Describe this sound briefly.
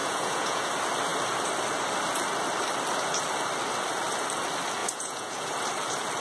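Heavy rain falling steadily on garden leaves and a puddled yard.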